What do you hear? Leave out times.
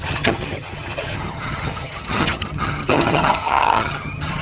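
Mountain bike's freewheel hub ticking as it rolls down a ramp.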